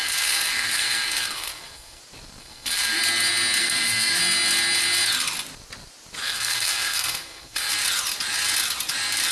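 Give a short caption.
BMW E30 325i in-tank electric fuel pump run on a 12-volt bench supply in four short bursts, a high whine over a harsh, gritty noise that winds down each time the power is cut. It sounds crusty, not the way it is meant to sound, though the pump does run.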